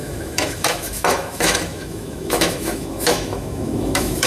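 Scattered light clicks and knocks of a fan blade's hub being tried on the ground-down shaft of a washing-machine pump motor; the shaft is still too thick to slide into the hole.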